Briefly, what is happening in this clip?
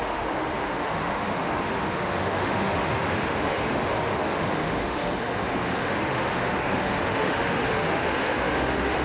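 Steady city traffic noise.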